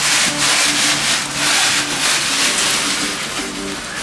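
Fingers and a metal spoon working rice on a plate: a run of soft scraping, rubbing strokes as the rice is pressed and scooped up by hand.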